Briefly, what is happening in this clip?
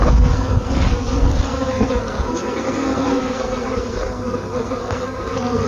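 Honeybees humming steadily on and around the frames of an opened mating nuc during an inspection.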